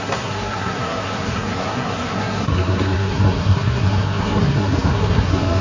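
Large electric dough mixer running steadily, its hook turning and folding a very soft bread dough in the steel bowl: a continuous machine hum with a few steady tones. About two and a half seconds in it gets a little louder, with more low rumble.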